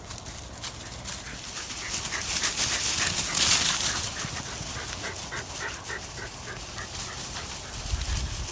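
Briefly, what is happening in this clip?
Shetland sheepdogs running flat out through dry fallen leaves: a crackling rustle that swells and fades as they race past.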